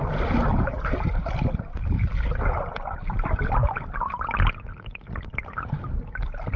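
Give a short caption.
Muffled underwater sloshing and bubbling of water around a swimmer's action camera, with many small knocks and splashes throughout.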